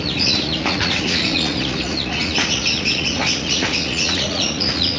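Small birds chirping continuously with chickens clucking, and a few light knocks as a ball is kicked on bare dirt.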